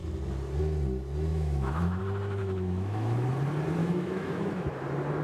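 Audi A1 40 TFSI's 2.0-litre turbocharged four-cylinder pulling away hard from a standstill, its pitch climbing and dipping through quick upshifts of the six-speed S-tronic gearbox. The engine note then grows more distant as the car speeds away.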